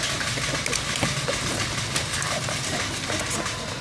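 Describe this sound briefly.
Sharp clicks and snips of hand pliers working on a bamboo frame.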